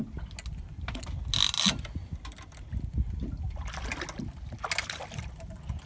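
Wind rumbling on the microphone over open water, with scattered clicks from a fishing reel as a hooked garfish is played. There is a short hiss about one and a half seconds in, and splashing as the garfish leaps about three and a half seconds in.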